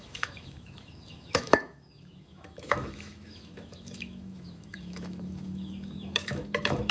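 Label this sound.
mortar and pestle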